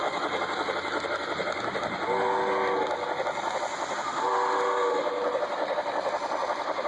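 Model railway passenger cars rolling past with a fast, steady clicking of wheels on the track. Twice, about two and a half and four and a half seconds in, a short, several-toned steam locomotive whistle blast sounds from a sound-equipped model locomotive.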